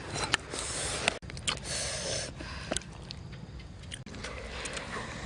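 Crunching and wet squishing of roast pork being handled, in short crackly bursts during the first two and a half seconds, with a few sharp clicks and quieter scraping after.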